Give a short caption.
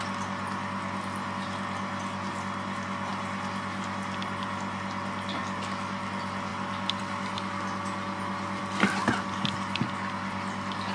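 A steady low hum with several higher tones held throughout.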